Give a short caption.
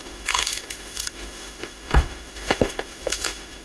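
Hatchet blows splitting a small log on a wooden chopping block.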